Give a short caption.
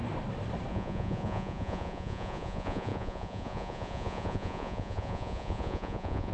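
Indian Railways sleeper coach heard from inside as the train runs at speed: a steady rumble with the wheels clattering over the rails.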